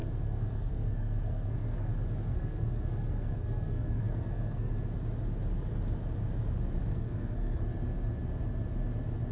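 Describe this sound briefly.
Scania truck's diesel engine running at cruising speed as heard inside the cab.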